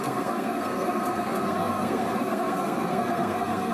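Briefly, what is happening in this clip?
Homemade drill press with a belt-driven electric motor running without load, its 16 mm drill bit spinning free: a steady hum.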